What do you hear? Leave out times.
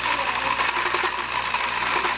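Electric drill with a mixing paddle running steadily, stirring a green flour mixture in a plastic bucket; its motor gives a steady whine that dips slightly in pitch now and then.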